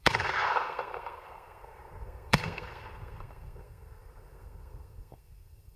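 Two black-powder muzzleloading rifle shots about two seconds apart, each with an echoing tail; the first tail is long and loud, the second is shorter.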